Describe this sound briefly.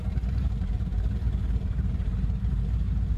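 Performance speedboat's engine running at low speed as it idles in toward the ramp, a steady low rumble.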